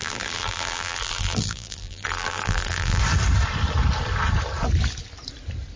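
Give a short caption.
Water running from a stone wall fountain's brass tap onto hands being washed, in two runs.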